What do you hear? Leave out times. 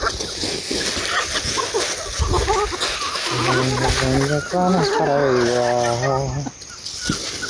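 A flock of chickens feeding on scattered grain, with clucking and light ticks of pecking on the ground.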